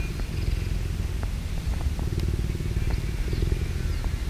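Cheetah purring steadily while being stroked under the chin, a continuous low rumble that swells and eases with each breath in and out.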